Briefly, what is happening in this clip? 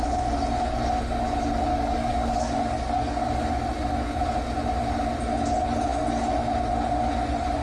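Portable dishwasher's motor and pump running, heard from inside the tub: a steady, loud hum with a low rumble and a couple of held tones, with scattered faint ticks over it.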